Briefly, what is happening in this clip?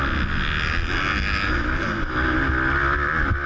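Honda dirt bike engine on the race track, heard from the rider's helmet: revs climb and fall again and again as the rider works the throttle and gears, with several short throttle-offs. A steady rushing noise from wind on the helmet microphone runs underneath.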